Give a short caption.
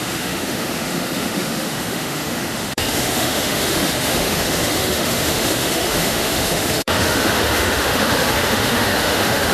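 Steady rush of falling and flowing water from a waterfall and a fast, rocky mountain stream, cut together from several takes.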